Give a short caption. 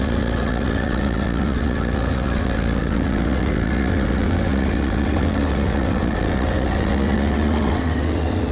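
2018 Can-Am Outlander 650 MAX XT ATV's V-twin engine running steadily while riding.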